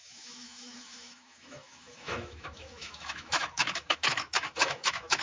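A spinning wheel rubbing a steel blade gives a steady hiss that stops about a second in. After a short lull, a mechanical press starts a quick run of sharp metallic clacks, about three or four a second.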